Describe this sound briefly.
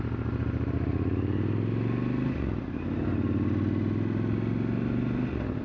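Triumph Scrambler 1200 XC's 1200 cc parallel-twin engine, close up from the rider's seat, accelerating and easing off again and again: its pitch climbs through each gear and drops back at every shift.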